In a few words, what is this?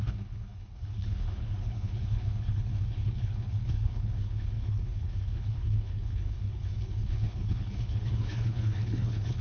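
car engine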